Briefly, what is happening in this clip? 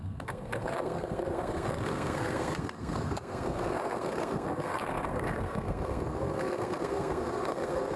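Skateboard wheels rolling over pavement and asphalt.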